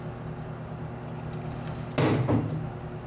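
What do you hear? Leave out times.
A lube bottle and engine parts set down on a workbench tray.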